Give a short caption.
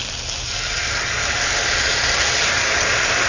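Teriyaki sauce sizzling and bubbling around a seared chicken piece in a hot nonstick frying pan as it reduces to a glaze.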